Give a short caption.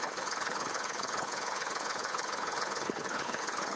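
A wheel loader's diesel engine running steadily.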